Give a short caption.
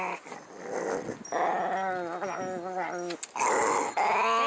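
Small dog making long, drawn-out pitched growls, odd whining noises rather than a plain low growl.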